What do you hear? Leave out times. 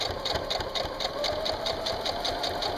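Electric sewing machine stitching through folded towel layers.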